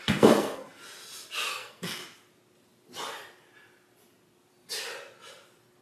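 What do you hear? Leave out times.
A man breathing hard through a set of single-arm kettlebell rows.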